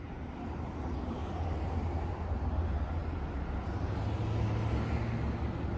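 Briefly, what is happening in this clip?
Road traffic at a street intersection: cars passing over a steady low rumble.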